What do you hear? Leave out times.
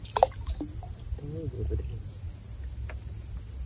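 Insects, likely crickets, trilling steadily at one high pitch over a low wind rumble on the microphone.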